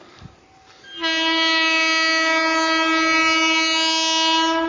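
Indian Railways locomotive horn giving one long, steady warning blast of about four seconds, starting about a second in.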